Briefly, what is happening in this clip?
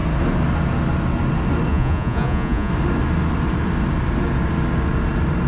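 Steady engine-room machinery drone, a constant low hum with several held tones, with a couple of faint metal taps from tools.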